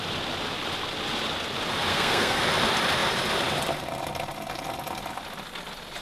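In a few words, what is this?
rain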